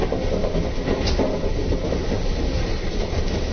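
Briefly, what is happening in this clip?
Shonan Monorail Series 5000 suspended monorail car running between stations, heard from inside the car: a steady rumble with a couple of faint clicks.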